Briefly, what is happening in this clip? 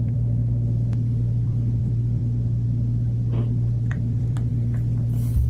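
A steady low hum.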